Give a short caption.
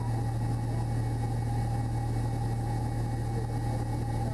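Steady cabin noise of a McDonnell Douglas MD-83's rear-mounted Pratt & Whitney JT8D turbofans running at low power on the ground, heard from inside the cabin. It is a constant low hum with a fainter steady whine above it.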